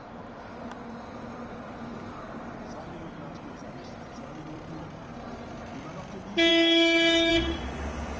friedelstraße: hobrechtbrücke - public viewing
WM world championship 2010. people watching tv in the streets. germany wins 4:1 over england.
Berlin, Germany, 27 June